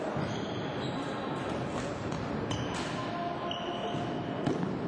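Floorball game in play: a steady din of the hall, with sharp clicks of sticks and ball on the floor and a couple of short high squeaks.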